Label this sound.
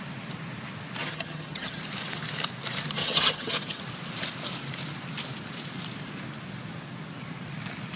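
dry leaves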